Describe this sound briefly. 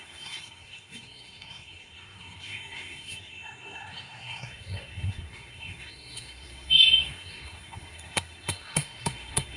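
Small birds chirping faintly.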